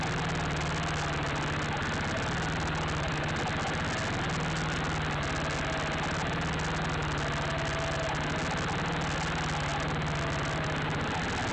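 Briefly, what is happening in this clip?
Off-road vehicle's motor running steadily, with a faintly wavering whine over a low drone. It is heard loud and distorted through the microphone of the camera mounted on the vehicle as it drives through brush.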